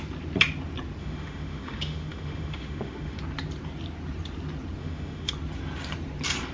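Close-up eating sounds from a seafood boil: two sharp mouth smacks about half a second apart at the start, then faint scattered clicks as food is handled and chewed. A steady low hum runs underneath.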